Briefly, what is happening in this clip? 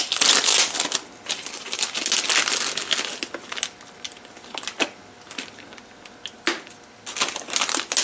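Clear plastic wrapping being peeled off a drone remote controller and crumpled in the hands: irregular crinkling and rustling.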